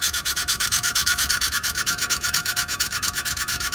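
Coarse sandpaper rubbed by hand in quick back-and-forth strokes, several a second, over the painted body of an old clockwork O gauge locomotive, stripping off the paint.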